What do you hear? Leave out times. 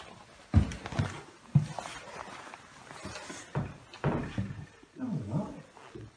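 Footsteps on old wooden stairs: a few separate knocks and thuds spread through.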